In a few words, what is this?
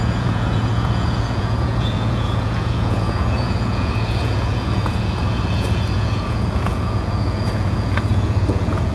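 engine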